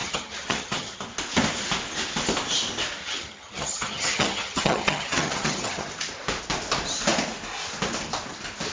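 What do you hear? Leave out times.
Sparring in a boxing ring: gloves landing punches and blocks, and feet shuffling and stamping on the ring floor, in a run of irregular slaps and thuds.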